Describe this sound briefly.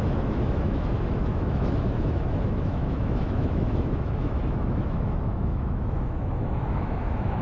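Steady road and wind noise from a car driving on city streets.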